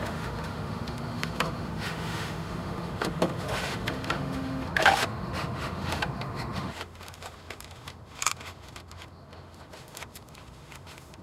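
Light clicks and knocks of plastic parts as a 3D-printed RC plane wing is slid onto its carbon rods and a lead is plugged in inside the fuselage. Underneath is a steady low hum that cuts off about six and a half seconds in.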